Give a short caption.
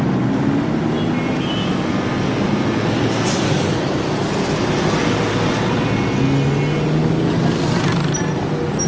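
Busy city street traffic: car and truck engines running in a continuous din, with voices mixed in.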